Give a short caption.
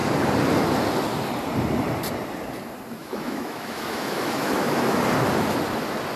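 Small sea waves breaking and washing up a sand-and-pebble shore.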